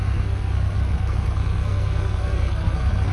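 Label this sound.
truck engine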